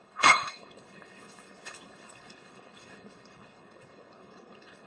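A sharp metallic clank about half a second in, then a steady soft sizzle of onions frying in palm oil in the pot.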